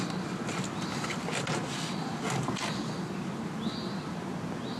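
Handling noise from a car door's plastic inner trim: a few short, sharp clicks and knocks as the upper trim piece with the door handle is worked loose. Two brief high chirps come near the end.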